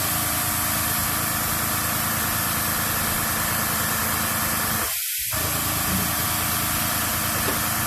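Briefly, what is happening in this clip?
Airbrush blowing a steady stream of compressed air across wet alcohol ink, a continuous even hiss that starts abruptly just before and never lets up.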